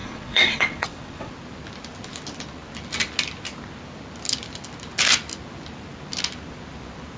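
A few sharp clicks in the first second as melted chocolate is scraped out of a bowl, then faint, sparse scrapes of a knife spreading the chocolate over baking paper, the longest a little past halfway.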